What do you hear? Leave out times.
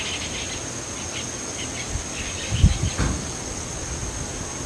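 Tropical forest ambience: a steady high-pitched insect drone, with scattered short bird calls and a few low rumbling bumps.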